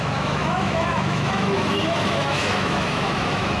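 Steady low rumble of street traffic with faint scattered voices over it, and a brief hiss about two and a half seconds in.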